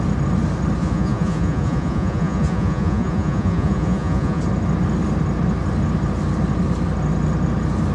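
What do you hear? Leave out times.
Solaris Urbino 12 III city bus idling at a stop, heard from inside the cabin.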